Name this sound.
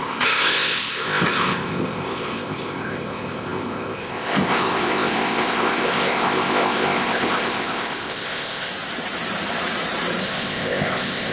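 truck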